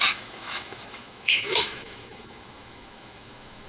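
Two sharp clicks about a quarter second apart, with a softer click just before them.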